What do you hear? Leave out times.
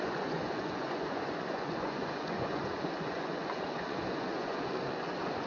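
Shallow mountain creek rushing over a rocky riffle: a steady, even water noise.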